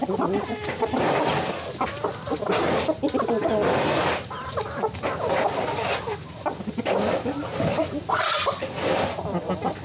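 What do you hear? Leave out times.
A flock of domestic chickens and roosters clucking as they peck at scattered feed, in many short, irregular calls.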